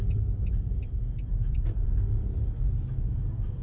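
Steady low rumble of a car driving, road and engine noise heard from inside the cabin, with faint light ticks over it.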